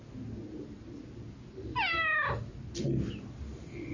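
A domestic cat meows once, a single call of about half a second that falls in pitch. About a second later there is a short click and a low thump.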